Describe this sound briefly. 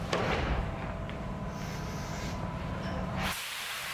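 Electric train standing at a station.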